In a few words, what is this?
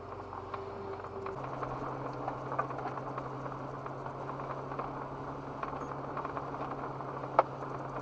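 SUV engine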